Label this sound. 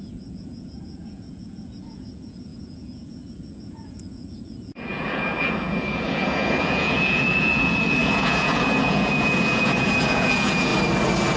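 jet airliner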